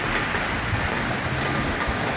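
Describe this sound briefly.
Heavy rain falling on wet paving and puddles: a steady hiss with scattered small drop taps.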